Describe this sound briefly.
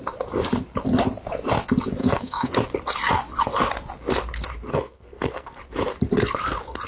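Close crunching of a person biting and chewing a block of compacted shaved ice.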